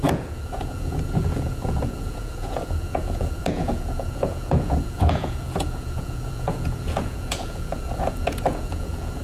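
Plastic interior trim panel being pried at with a plastic clip removal tool: irregular clicks, taps and rubbing of plastic on plastic as the hidden retaining clips are worked.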